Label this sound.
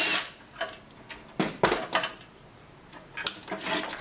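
power drill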